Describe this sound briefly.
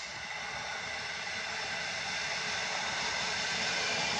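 MAN diesel railcar train approaching and drawing into the station, its diesel engine and running gear growing steadily louder as it comes alongside.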